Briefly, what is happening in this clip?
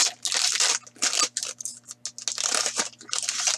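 Trading-card packs being opened by hand.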